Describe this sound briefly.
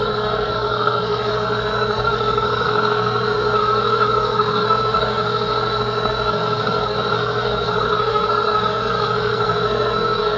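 Metal lathe running under power while a TNMG carbide turning insert cuts along a spinning metal bar: a steady drone with several held whining tones over cutting noise.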